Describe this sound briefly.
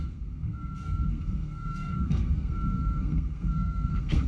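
Yard tractor (utility tractor rig) diesel engine running steadily in the cab.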